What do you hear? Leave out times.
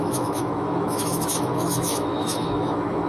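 Felt-tip marker writing on paper: short scratchy strokes that come in little clusters, over a faint steady low hum.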